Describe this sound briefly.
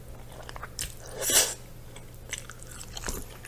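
Close-up eating sounds of a person slurping and chewing cheesy rabokki noodles.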